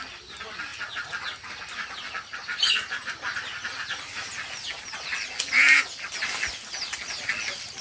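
Animal calls: many short, rapid chirps throughout, with a louder squawk about five and a half seconds in.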